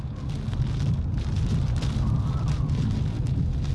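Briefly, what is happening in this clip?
Heavy hurricane rain beating on a moving car, heard from inside the cabin, over a steady low rumble of wind and tyres on the wet road.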